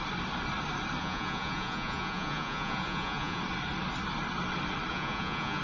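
Lampworking bench torch flame burning with a steady, unbroken rushing hiss.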